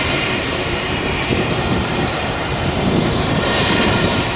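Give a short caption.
Turbofan engines of a taxiing twin-jet Airbus A319 at low taxi power: a steady rushing engine noise with a thin high whine over it.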